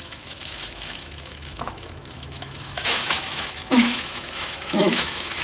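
Thin disposable plastic glove crinkling as it is pulled off a hand, a few rustles starting about two and a half seconds in.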